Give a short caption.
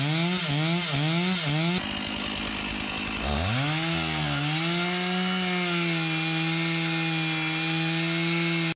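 Two-stroke Stihl chainsaw fitted with a water-feed hose for cutting concrete: after a few light clicks of handling.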